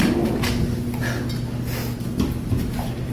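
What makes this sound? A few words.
dog eating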